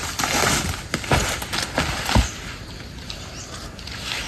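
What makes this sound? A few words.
footsteps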